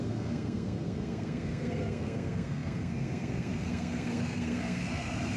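Moving escalator running steadily: a constant mechanical hum and rumble, with a faint steady hum tone joining about four seconds in.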